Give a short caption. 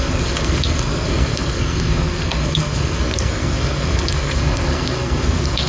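Sweet potato leaf and tofu fritters frying in hot oil in a pan: a steady sizzle with scattered crackles and pops. A few sharper clicks come as metal tongs lift the fritters out.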